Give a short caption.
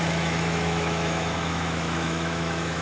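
Compact tractor engines running steadily under load.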